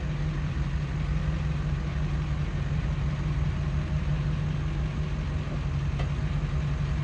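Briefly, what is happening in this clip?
Duramax turbodiesel pickup engine running at low revs as the truck crawls over a dirt forest trail, with a steady low drone that swells under load a few times.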